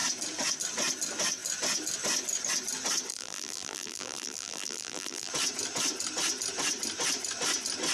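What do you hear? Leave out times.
Old Ruston-pattern single-cylinder horizontal diesel engine running with an even, rhythmic beat and clicking of its valve gear.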